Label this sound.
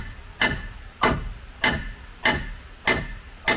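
tool strikes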